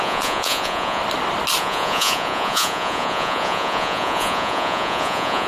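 Crisp papad cracking and crunching: about five sharp snaps in the first three seconds, over a steady background hiss.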